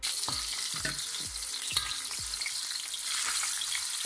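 A whole fish frying in a shallow pool of hot oil in a wok: a loud, steady sizzle that comes in abruptly just after the start. A sharp click about two seconds in.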